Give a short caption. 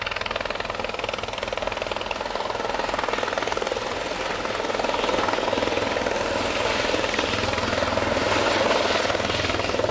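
Eurocopter EC130B4 helicopter hovering and flying off: steady turbine whine with rotor and Fenestron ducted tail-rotor noise.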